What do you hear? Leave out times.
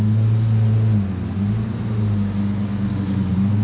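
Lamborghini Aventador SV's V12 with a Capristo exhaust, running at low revs while cruising.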